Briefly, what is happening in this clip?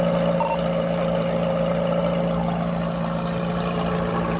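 Vehicle engines idling with road traffic: a steady engine hum over noise, slowly getting quieter.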